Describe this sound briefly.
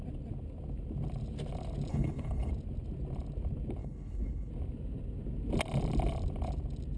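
Vehicle cabin noise while driving on a dirt road: a steady low rumble, with a few brief louder knocks and rattles.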